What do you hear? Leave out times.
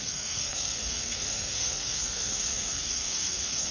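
Forest ambience: a steady high insect drone.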